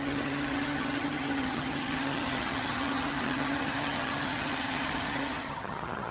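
Motor-vehicle noise: an engine running with a steady drone over a wash of road traffic. The drone cuts off about five and a half seconds in, leaving quieter traffic noise.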